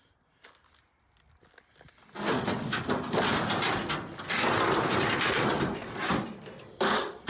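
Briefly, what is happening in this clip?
Thin steel sheet-metal cabinet panels being wrenched, bent and knocked about, making rattling bangs and clatter in several bursts.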